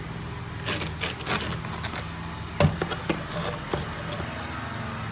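Handling noise of an asphalt roofing shingle being fitted over a small plywood birdhouse roof: scattered scrapes, rubs and light taps, with a sharp knock about three seconds in, over a steady low hum.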